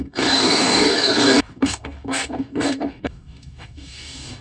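Cordless drill boring a bolt hole through the autopilot ram's mounting bracket into the fibreglass-covered base: one run of about a second with a motor whine, then a few short bursts of the trigger.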